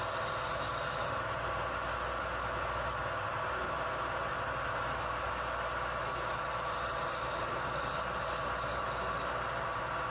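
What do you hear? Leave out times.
Wood lathe running with a steady hum while a flat scraper is held against the spinning wooden blank, giving a continuous rough scraping.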